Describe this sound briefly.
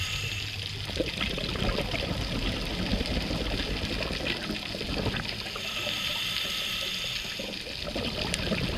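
A scuba diver breathing through a regulator, heard underwater.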